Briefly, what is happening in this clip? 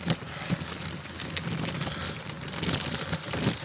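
Bicycle riding fast over a leaf-covered trail: tyres crackling through dry leaves, with frequent knocks and rattles from bumps.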